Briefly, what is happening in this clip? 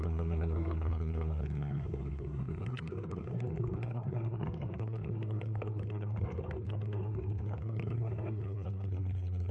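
Motorcycle engine running steadily while riding.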